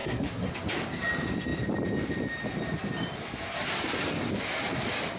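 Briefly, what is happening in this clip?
Loaded container wagons of a freight train carrying mineral concentrate rolling past at close range, a steady rumble with occasional clanks.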